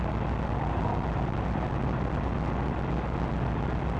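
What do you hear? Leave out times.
Steady low drone of a car ferry's engines and machinery as the ship moves slowly alongside the quay, with an even noise over it that does not change.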